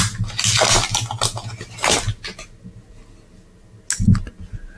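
The wrapper of a 2021 Donruss football card pack being torn open and crinkled: a run of crackling rustles over the first two seconds or so. One sharp click about four seconds in.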